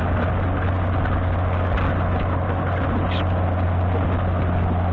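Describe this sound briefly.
John Deere 7710's 8.1-litre six-cylinder diesel engine running loud and steady under heavy load while pulling a deep plough through the soil, with a constant rushing noise over its low drone.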